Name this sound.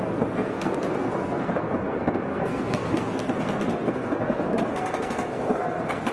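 paintball gun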